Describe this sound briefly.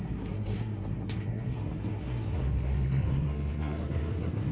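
Iveco Stratos L 27 minibus heard from inside the passenger cabin while under way: a steady low engine and road drone whose pitch drifts slowly up and down, with scattered light clicks.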